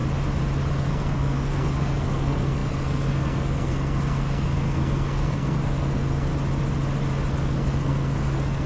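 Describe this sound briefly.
Light helicopter in flight, heard from inside the cabin: a steady drone of engine and rotors, with a strong low hum over an even rushing noise.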